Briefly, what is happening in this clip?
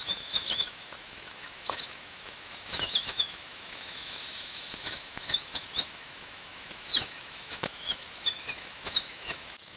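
Light clicks, scratches and small squeaks of a pencil marking lines on soft insulating fire bricks along a metal ruler.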